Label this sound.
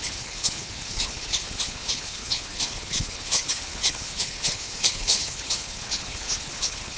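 hedgehog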